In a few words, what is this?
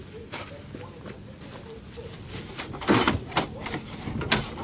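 truck bumper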